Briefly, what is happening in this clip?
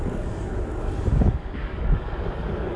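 Wind and rolling road noise from a bicycle being ridden, recorded close to the handlebars.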